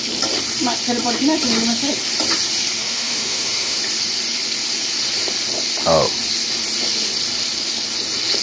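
Potato slices and tomato sizzling in hot oil in a kadai, stirred with a metal spatula, as a steady hiss. A short sliding sound comes about five and a half seconds in.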